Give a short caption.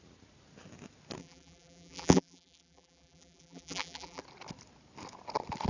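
Handling noise on a phone held down in long grass.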